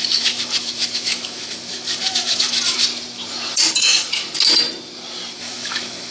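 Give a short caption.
A small hand brush scrubbing a metal aircraft part in quick short strokes, loosening grit and paint after an ultrasonic cleaning cycle.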